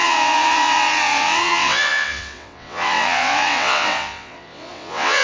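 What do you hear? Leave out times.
Small FPV quadcopter flying on broken propellers: the whine of its motors rises and falls in pitch with the throttle.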